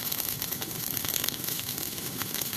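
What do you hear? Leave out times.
Brush pile of dry branches and twigs burning, crackling and popping in many sharp, irregular snaps over a steady hiss.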